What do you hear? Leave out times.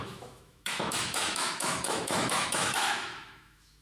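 A hammer striking a nail again and again to fix a skirting board to the wall.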